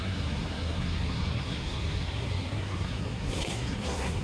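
A person slurping and eating a spoonful of rice noodles, heard as two short wet slurps near the end, over a steady low background rumble.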